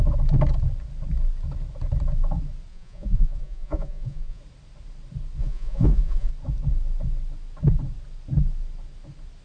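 Water slapping against a kayak hull, with a string of irregular dull knocks and thumps on the hull as a fish is handled and landed beside the boat.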